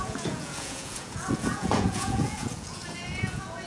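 Background voices of several people talking, with irregular clacks and knocks in between.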